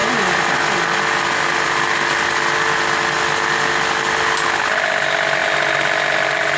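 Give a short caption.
A machine's motor running steadily with a steady hum.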